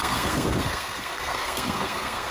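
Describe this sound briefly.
Heavy truck's diesel engine idling steadily.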